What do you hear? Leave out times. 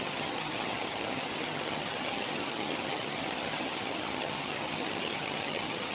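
Small waterfall spilling over a stone ledge into a rocky mountain stream: a steady, unbroken rush of falling and splashing water.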